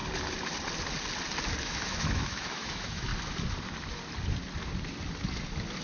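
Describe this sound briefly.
A fountain jet splashing into a pool outdoors, with wind buffeting the microphone in irregular low rumbles.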